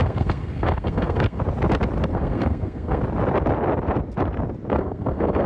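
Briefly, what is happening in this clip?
Wind buffeting the phone microphone on the open top deck of a moving double-decker tour bus, with road and vehicle noise underneath.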